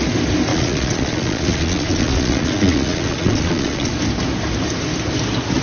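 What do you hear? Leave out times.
Steady rain falling on a wet walkway and splashing into shallow puddles, with faint scattered drip ticks.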